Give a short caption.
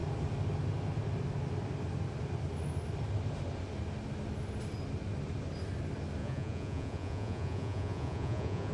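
Cummins ISL9 diesel engine of a 2012 NABI 40-SFW transit bus running while under way, its sound swelling and easing several times as the bus pulls and coasts. The ZF Ecolife six-speed automatic transmission is almost inaudible.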